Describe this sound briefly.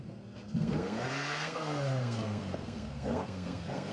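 Historic rally cars driven hard through a tight hairpin, one after another: each engine revs up and down through the gears, with tyre squeal in the corner.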